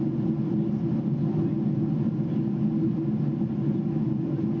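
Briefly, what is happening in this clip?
Steady cabin noise of a Boeing 777-300ER climbing after takeoff: its GE90-115B engines and the rushing air come through the fuselage as a dense, even low drone.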